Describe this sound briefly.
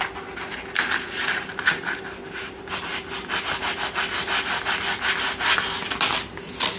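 Hand rubbing and scraping against wooden door trim.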